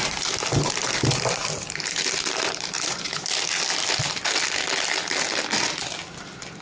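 Thin clear plastic bags crinkling as hands dig through a cardboard box of bagged toy cars and lift one out, dying away near the end.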